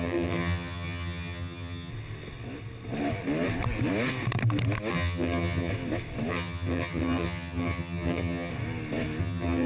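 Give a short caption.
Off-road KTM dirt bike engine heard from the rider's helmet, revving up and down over and over as the throttle is worked along a tight, twisting trail, with a few sharp knocks from the bike over bumps.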